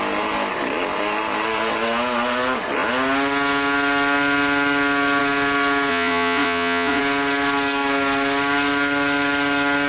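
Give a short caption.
RCGF 20cc single-cylinder two-stroke gasoline model airplane engine running near its top speed of about 8,500 rpm, turning a 16x8 propeller.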